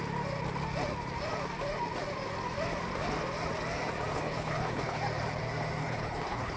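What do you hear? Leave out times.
Stark Varg electric dirt bike under way on a dirt trail: the electric motor's whine rises and falls with the throttle over a steady low rumble.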